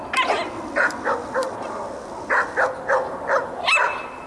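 Dog barking: about a dozen short, sharp barks in irregular bursts, the loudest near the end.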